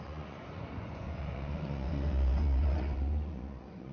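A motor vehicle passing: a low engine rumble swells to a peak about two and a half seconds in and fades away within the next second, over steady outdoor background noise.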